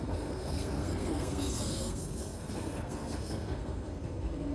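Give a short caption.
Freight train's multilevel autorack cars rolling past close by: a steady rumble of steel wheels on rail with scattered sharp clanks.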